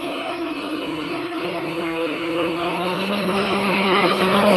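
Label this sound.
model airplane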